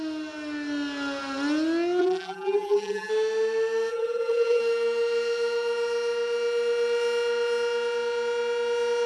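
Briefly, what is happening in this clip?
Sentry 16V1T-B outdoor warning siren sounding the attack signal for a monthly test.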